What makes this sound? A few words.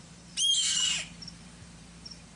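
bird call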